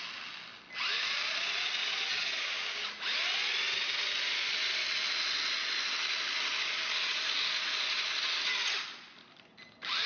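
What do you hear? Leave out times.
WLtoys 12404 RC monster truck's electric motor and drivetrain whining under throttle with the wheels spinning free in the air. It revs up and eases off several times.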